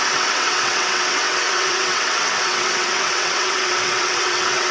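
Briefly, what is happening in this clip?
Table saw built into a wooden bench running steadily.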